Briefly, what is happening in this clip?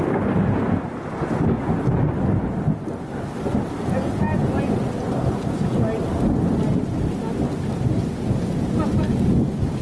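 Thunderstorm: heavy rain hissing steadily under long rolls of thunder.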